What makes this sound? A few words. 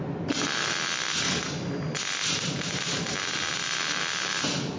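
arc welder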